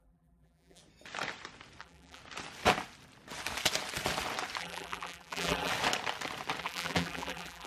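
Bubble wrap and plastic snack packets crinkling and crackling as a parcel is unwrapped by hand. It starts about half a second in, with a loud crack about two and a half seconds in.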